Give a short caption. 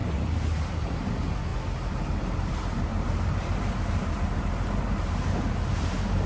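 Longtail boat engine running at a steady low drone while under way, with wind and water rushing past.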